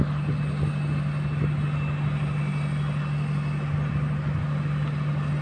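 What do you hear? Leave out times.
Kobelco hydraulic excavator's diesel engine running with a steady low drone while the machine digs.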